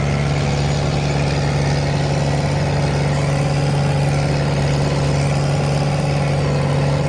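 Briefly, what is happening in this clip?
Fiat 70-66 tractor's diesel engine running steadily under load while mowing.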